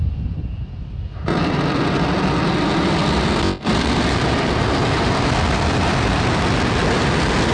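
A SpaceX Starship prototype's Raptor rocket engines relight for the landing flip and burn about a second in: a faint low rumble suddenly gives way to a loud, steady roar, with two brief dips.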